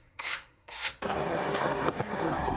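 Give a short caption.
Skateboard wheels rolling on concrete with the clatter and knocks of the board, in several short clips that cut off abruptly.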